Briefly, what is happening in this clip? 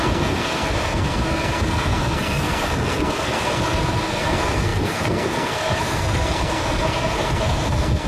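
Long rake of freight hopper wagons rolling past on a curve: a steady rumble with clattering over the rail joints and a faint thin squeal from the wheels.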